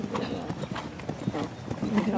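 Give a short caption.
A horse's hooves beating on a sand arena: a run of steady hoofbeats.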